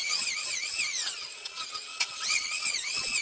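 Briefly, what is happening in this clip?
Electric hand planer running as it planes a solid-wood tabletop: a loud, high-pitched motor whine that wavers in pitch as the blades bite, easing off briefly several times between passes.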